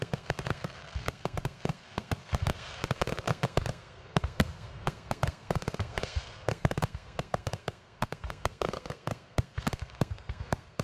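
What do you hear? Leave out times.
Fireworks display finale.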